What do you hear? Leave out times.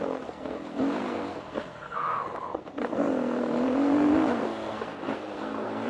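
2013 KTM 350 EXC's single-cylinder four-stroke engine revving up and falling back again and again as the throttle is worked on a dirt trail, with rattling from the bike over rough ground.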